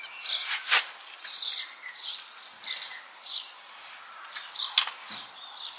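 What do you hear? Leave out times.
Songbirds chirping over and over.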